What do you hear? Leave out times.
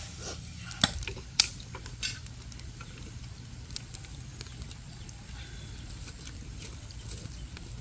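Open wood fire crackling under a spit-roasting crocodile, with scattered sharp pops.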